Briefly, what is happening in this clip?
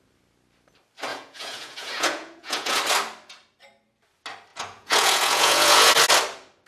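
Cordless power driver running in short bursts.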